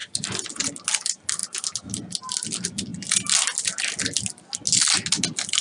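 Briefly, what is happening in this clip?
Trading-card pack wrapper crinkling and tearing as packs are ripped open and the cards handled.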